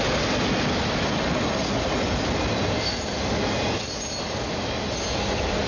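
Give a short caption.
Cars of a manifest freight train rolling past, a steady loud rumble and rattle of steel wheels on the rails, with a few brief high wheel squeals.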